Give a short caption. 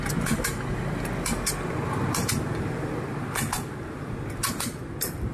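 Irregular sharp metallic clicks and clinks of hand tools working on a small motorcycle engine, with a low rumble that swells a couple of times.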